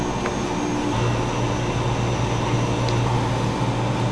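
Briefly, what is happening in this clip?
Steady hum and hiss of kitchen machinery, with a faint tone that comes and goes.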